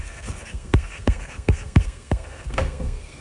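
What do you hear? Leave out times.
Stylus tapping and scratching on a tablet's glass screen while handwriting a word.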